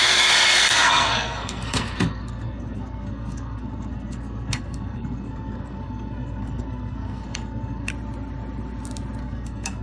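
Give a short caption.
Hot air gun blowing onto a phone's glass back to soften the adhesive.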